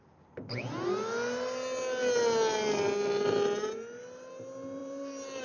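A handheld electric power planer switches on under a second in, its motor whine rising quickly to speed, then runs at a steady high pitch while chamfering the edge of a wooden stool seat. It gets quieter about four seconds in and picks up again near the end.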